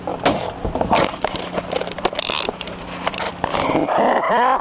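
Handling noise as the camera is picked up off the boat's railing: knocks, taps and scraping over a steady low hum that stops a little before the end. Near the end a man's voice starts a long, drawn-out yell.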